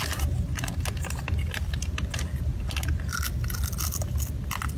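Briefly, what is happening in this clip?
A foil snack bag crinkling in a small hand, in scattered short crackles and clicks, over a low steady rumble.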